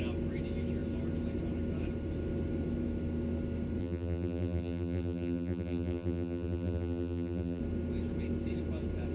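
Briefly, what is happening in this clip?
Steady cabin drone of a Boeing 737-800 in flight: the CFM56 jet engines and airflow make a constant roar with a low hum and a few steady tones, level throughout. Faint voices of other passengers come and go under it.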